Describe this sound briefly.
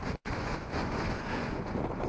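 Strong wind buffeting the microphone: a loud, unsteady rush with gusts.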